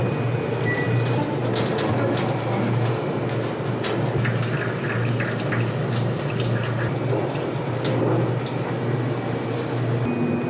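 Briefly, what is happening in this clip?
Cooking water poured off instant ramen from a paper bowl into a stainless steel sink, splashing and pattering on the steel while chopsticks hold the noodles back.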